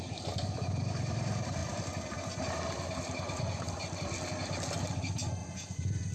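Small commuter motorcycle's single-cylinder engine running steadily at low revs while the bike is ridden slowly.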